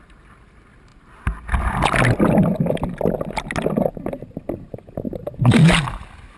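Whitewater kayak capsizing, with the camera under the river surface. A thump comes about a second in, then water churns and bubbles loudly around the camera for several seconds, with a second loud surge near the end.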